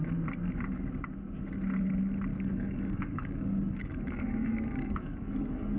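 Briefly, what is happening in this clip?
Electric scooter riding on asphalt.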